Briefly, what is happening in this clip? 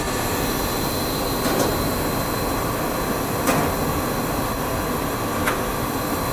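Solder-paste stencil printer running as its squeegee prints paste onto a PCB panel.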